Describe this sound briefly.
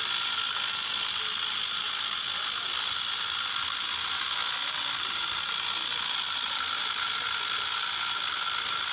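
Small geared electric motor of a model toy tractor whirring steadily, a high gear whine with a rattling buzz.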